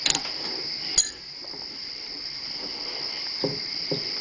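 A steady, high-pitched, insect-like trill, with two sharp clicks in the first second and two soft knocks near the end from a hand handling the milling machine.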